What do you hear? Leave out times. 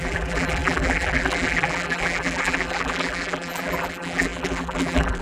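Full-suspension 29er mountain bike (Trek Fuel EX 7) rolling fast down loose, rocky singletrack. A steady rushing noise of tyres over loose dirt and rock, with frequent small rattles and knocks from the bike over the bumps.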